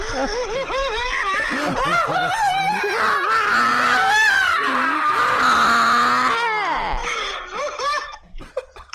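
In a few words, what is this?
laughter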